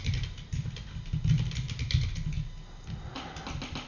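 Typing on a computer keyboard: a run of quick, quiet keystroke clicks.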